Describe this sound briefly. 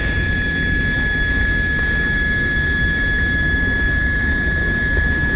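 Steady background hum: a constant low rumble under a thin, unchanging high-pitched whine.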